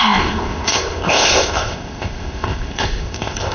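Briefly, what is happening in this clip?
Close-up wet mouth sounds of eating a small cooked octopus: squishy bites and chewing in short bursts, with a few sharp clicks.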